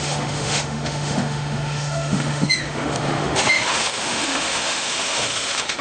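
Automatic carton tape sealer running with a steady motor hum while a cardboard box is folded shut and fed through it, with cardboard and plastic rustling. The hum stops about three and a half seconds in, and a brighter scraping noise follows as the box passes through the machine.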